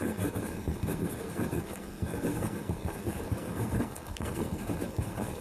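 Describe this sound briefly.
Pen writing on paper: faint, irregular scratching strokes of handwriting.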